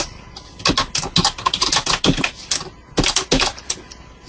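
Typing on a computer keyboard: a quick run of keystrokes from about a second in, a short pause, then a few harder strokes and scattered taps near the end.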